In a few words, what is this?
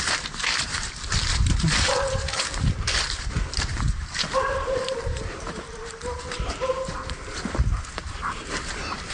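dog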